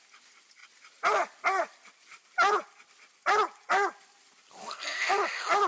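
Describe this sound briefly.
Young English coonhound barking treed at the base of a tree.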